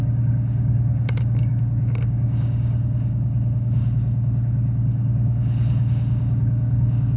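Detroit Diesel 6-71 two-stroke inline-six marine diesel running steadily at an even idle, heard at its wet exhaust outlet by the waterline, with a couple of light clicks.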